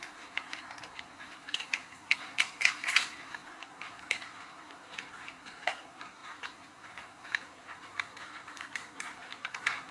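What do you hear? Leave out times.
Irregular plastic clicking and rattling from a clockwork toy tractor's exposed gear train and ratchet as the toy is handled and its wheels and gears are turned by hand, with plastic parts knocking together.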